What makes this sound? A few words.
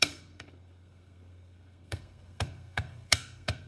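model car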